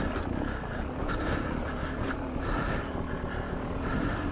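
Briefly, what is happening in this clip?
Beta 300 RR two-stroke dirt bike engine running at low, varying revs as it lugs over rocks.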